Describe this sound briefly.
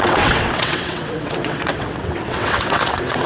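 Paper crinkling and rustling as it is handled and folded, with irregular small crackles.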